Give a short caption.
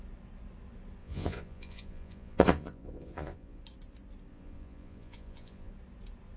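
Metal hand tools and small parts clinking and rattling as they are handled and set down on a workbench.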